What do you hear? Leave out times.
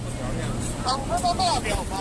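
Short snatches of voices over street traffic noise.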